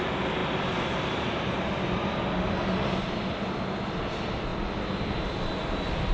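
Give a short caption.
Jet engines of a taxiing Boeing 737 running at low taxi thrust.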